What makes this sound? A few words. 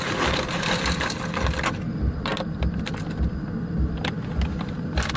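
pouring food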